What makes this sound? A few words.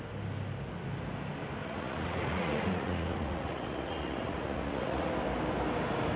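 road traffic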